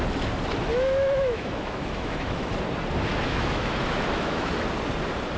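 Ocean surf washing over the beach, with wind buffeting the microphone. About half a second in, a person makes a short voiced sound.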